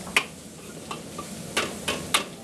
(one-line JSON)
{"title": "A-JIANG eel noodle阿江鱔魚 - Stir frying sound", "date": "2014-03-23 17:18:00", "description": "The cook stir and fry the eel. 鱔魚意麵快炒聲", "latitude": "23.00", "longitude": "120.20", "altitude": "7", "timezone": "Asia/Taipei"}